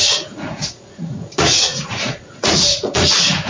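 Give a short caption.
Gloved jabs landing on a hanging teardrop punching bag, about ten irregularly spaced hits, each with a short sharp hiss of breath.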